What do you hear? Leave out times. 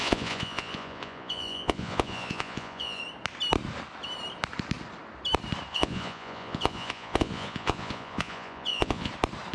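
Aerial fireworks firing in quick succession.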